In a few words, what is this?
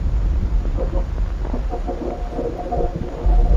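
rumble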